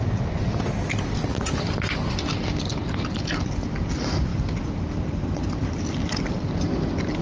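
A cat crunching dry cat food: irregular crisp chewing clicks, with a few sharper ones about one and a half seconds in.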